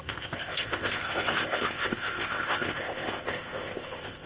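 A hand rummaging for a tile inside a cloth bag: soft rustling of fabric with light, irregular clicks of small tiles knocking together.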